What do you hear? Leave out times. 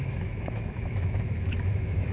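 Car rolling slowly over a rough, damaged road, heard from inside.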